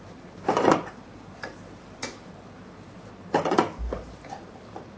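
Metal tongs clicking and scraping against a frying pan as pork medallions are moved in a cream sauce. They come in two short clattering bursts about three seconds apart, with a few single taps between and lighter ticks after.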